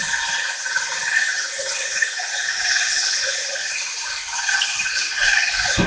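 Electric mixer running steadily, kneading stiff bread dough in a steel bowl. There is a short knock about six seconds in.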